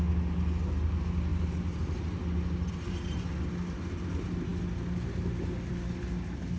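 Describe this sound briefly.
Passenger cars of a diesel-hauled excursion train rolling past with a steady low rumble and hum.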